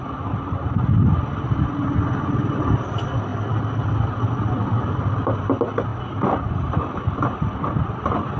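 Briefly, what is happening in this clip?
Plastic knocks, scrapes and clatter as a plastic ride-on toy car is handled, tipped over on a tile floor and has its wheels fitted.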